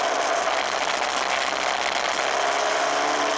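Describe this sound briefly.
Suzuki RMX250S single-cylinder 250cc two-stroke dirt bike engine running at steady cruising revs, its pitch rising and falling gently with the throttle, over a steady rushing noise.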